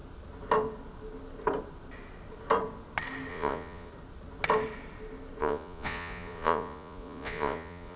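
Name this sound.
clock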